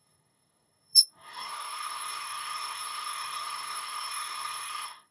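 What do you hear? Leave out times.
LaserPecker 4 laser engraver running while it engraves on its rotary.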